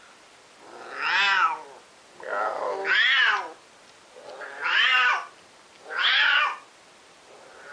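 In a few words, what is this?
cat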